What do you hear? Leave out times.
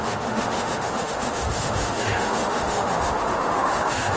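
Paint roller on an extension pole rolling paint over bare, rough OSB deck boards: a steady crackling rub made of fast, even ticks.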